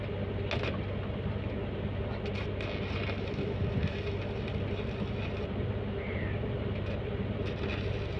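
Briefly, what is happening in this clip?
A steady low mechanical hum.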